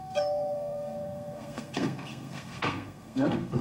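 Two-tone ding-dong door chime: a higher note, then a lower one a moment later, both ringing out and fading over about two seconds. Two sharp clicks follow.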